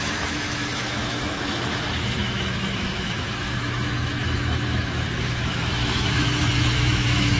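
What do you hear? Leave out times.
N scale model diesel locomotives pulling boxcars along the track.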